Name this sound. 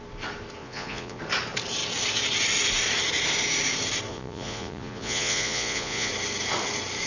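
wind-up toy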